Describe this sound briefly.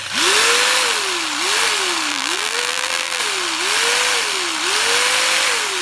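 Makita corded jigsaw run without cutting, powered from a solar inverter's outlet. Its motor whines up and winds down in six short trigger pulls.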